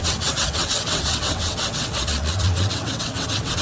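A cotton pad is rubbed quickly back and forth over a steel nail stamping plate, wiping polish off it in a fast, even run of scrubbing strokes.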